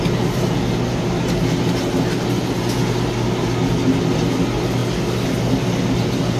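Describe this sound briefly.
Aquarium equipment humming steadily, a low even hum with a constant hiss over it.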